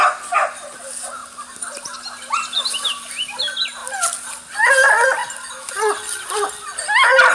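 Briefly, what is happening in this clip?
Porcelaine hounds baying on wild boar in thick cover.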